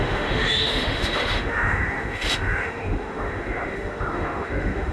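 Crows cawing: several short, separate caws over a faint steady background hum.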